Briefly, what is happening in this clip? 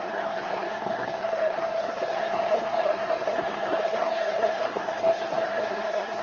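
Electric blender motor running steadily with a constant whine, blending chickpeas and tahini into hummus.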